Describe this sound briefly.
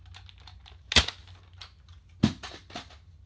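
Scattered light clicks and handling knocks.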